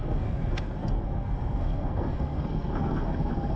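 Steady wind rumble on the microphone of a moving bicycle, mixed with tyre noise on the street, and two sharp clicks a little over half a second in.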